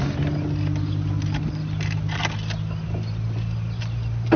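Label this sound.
litter grabber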